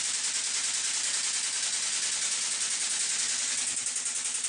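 Motorcycle lift raising a Harley-Davidson Street Glide: its pump runs with a steady, rapid, even pulsing, about ten beats a second, with a hissing edge.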